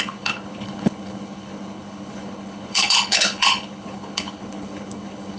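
A glass jar of sprouts is tipped and shaken over a steel pan, giving a few light clicks and then a short cluster of sharp clinks and knocks about two and a half seconds in. A steady low hum runs underneath.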